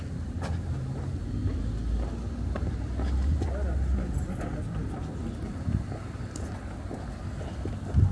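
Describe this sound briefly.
Outdoor street ambience: an uneven low rumble that swells a couple of times, with a few sharp clicks and faint voices.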